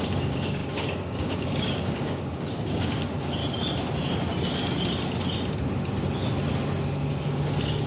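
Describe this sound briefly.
Tram heard from inside the car as it runs along the rails: a steady rumble of wheels on track with a low motor hum, and a high squeal that comes and goes several times.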